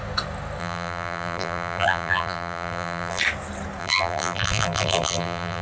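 Kitten making short, high chirping 'beeping' calls: a few rising chirps about two seconds in, then a quick run of them about four to five seconds in.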